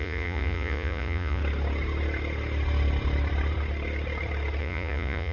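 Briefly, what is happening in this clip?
Yamaha Grizzly 700 ATV's single-cylinder engine pulling under load through a deep, muddy waterhole, with water splashing around the quad, heard from inside a waterproof camera housing.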